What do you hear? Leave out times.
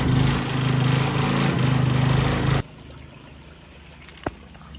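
A small engine-driven water pump running steadily at a constant pitch while it pumps water out of a swimming pool.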